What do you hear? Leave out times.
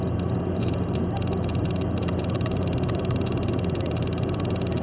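Steady road and engine drone inside a car cruising at motorway speed, a continuous low hum under tyre noise.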